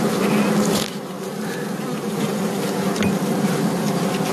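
Honey bees of the Bukovynka line buzzing in a steady hum around an open hive, with a few short clicks.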